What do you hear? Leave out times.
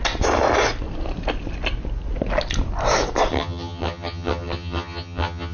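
Close-miked mouth sounds of a person eating udon noodles.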